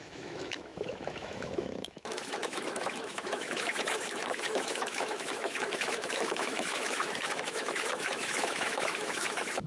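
Water trickling and splashing against the hull of a pedal kayak out on the water: a dense, fizzing patter of fine ticks that begins after a couple of quieter seconds and stops abruptly near the end.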